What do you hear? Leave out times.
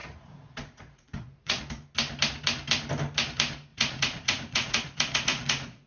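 Olympia SM9 manual portable typewriter being typed on: quick runs of key strikes, the typebars clacking against the platen, broken by short pauses.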